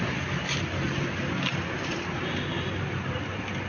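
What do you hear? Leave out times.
Steady background noise of a busy roadside food stall, road traffic mixed with frying on a large tawa.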